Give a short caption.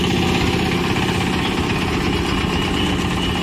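Busy street traffic heard from a bicycle moving through it.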